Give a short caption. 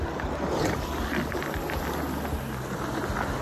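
Sea water washing and lapping against shore rocks.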